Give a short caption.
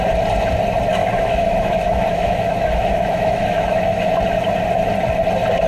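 Steady underwater hum in a swimming pool, one even mid-pitched tone over a lower drone, with faint scattered clicks.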